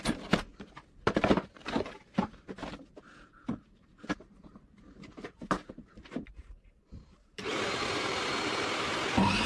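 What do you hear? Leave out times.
Knocks and clatter of tools and wood being handled.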